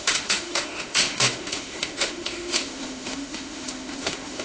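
Irregular sharp clicks and taps of a screwdriver, fingers and wire ends on the plastic back of a modular switchboard as wires are fixed into its terminals, bunched in the first second and a half and sparser after.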